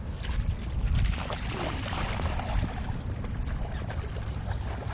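Water splashing as a dog wades through shallow lake water, with low rumbles of wind on the microphone about a second in.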